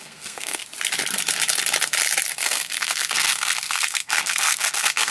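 Plastic blind bag crinkling and crackling as it is squeezed and worked open in the hands: a dense, unbroken run of crackles.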